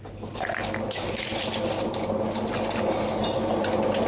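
Aluminium foil and paper towel being unwrapped and handled, with irregular crinkling and rustling over a steady background hum.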